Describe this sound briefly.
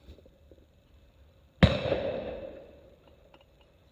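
Umarex Gauntlet PCP air rifle being shot.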